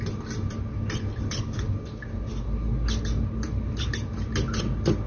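Light, irregular clicks and scrapes of kitchen utensils against a dish during food preparation, several a second.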